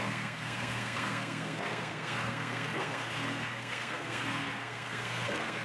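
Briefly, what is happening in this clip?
Ramco 30 HP plastic granulator running, its three-blade rotor chopping white plastic pipe fed into the throat: a loud, steady machine sound with irregular crackle from the plastic being cut.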